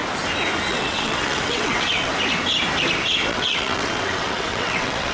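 Birds chirping: a quick run of short, high chirps about one and a half seconds in, lasting a couple of seconds, over steady background noise.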